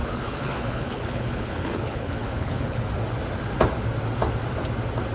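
Rain falling steadily on wet pavement, an even hiss, with one sharp tap of a drop about four seconds in.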